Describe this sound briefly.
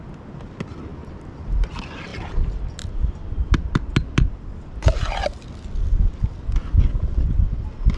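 A metal ladle stirring a pot of soup.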